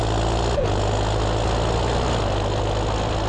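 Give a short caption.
Chipped John Deere 6230 tractor's turbo-diesel engine running steadily as the tractor drives along.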